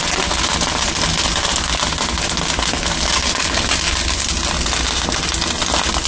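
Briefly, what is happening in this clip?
Potstickers frying in a skillet: a steady sizzle with fine crackling that eases off slowly.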